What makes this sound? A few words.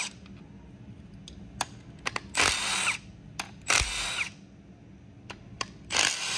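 impact wrench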